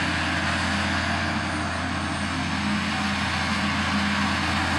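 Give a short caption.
John Deere tractor's diesel engine and a Lely Welger RPC 445 Tornado baler-wrapper running steadily while baling grass, a constant low engine hum with mechanical clatter that grows gradually louder as the outfit approaches.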